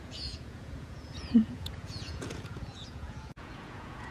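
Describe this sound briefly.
Small birds chirping in short, high calls over a low, steady rumble.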